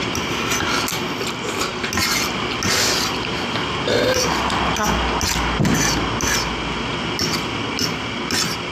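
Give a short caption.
A metal fork scraping and clicking against a ceramic plate as spaghetti is twirled, with eating noises in between. There are scattered short knocks.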